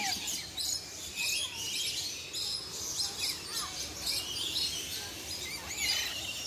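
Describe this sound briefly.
Many aviary birds chirping and squawking at once: a dense chorus of short, high calls overlapping without a break.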